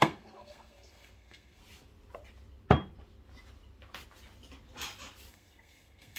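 Clatter of espresso equipment being set down: two sharp metallic clicks at the start, one loud knock about two and a half seconds in, then a few lighter clicks, as a stainless portafilter and a knock box are placed on the espresso machine's drip tray and counter.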